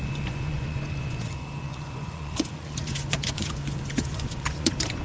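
A boat motor running steadily with a low hum and a faint high whine. From about halfway through, scattered sharp clicks and knocks are heard over it.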